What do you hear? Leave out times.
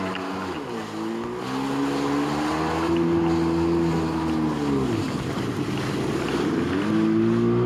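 Jet ski engine running at speed.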